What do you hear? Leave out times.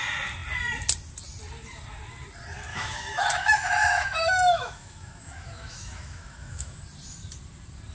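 Chickens calling several times over a low steady background.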